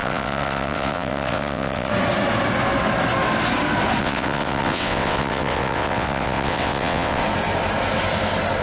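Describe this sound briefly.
Diesel locomotives, an EMD MP15DC switcher with an SD40-2 trailing, running past close by: a loud engine rumble and rail noise, with faint falling squeals from the wheels.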